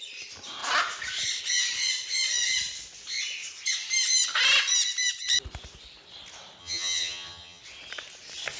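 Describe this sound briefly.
Parrots squawking and chattering, many harsh calls overlapping, with a few sharp clicks in between.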